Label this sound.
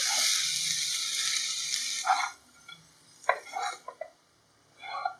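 frying rice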